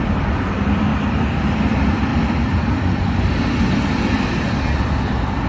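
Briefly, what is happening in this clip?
Steady low outdoor rumble with no distinct events, the kind of background noise of a city courtyard.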